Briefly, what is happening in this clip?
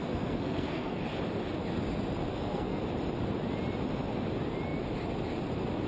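Wind rushing over the camera microphone of a paraglider in flight, loud and steady.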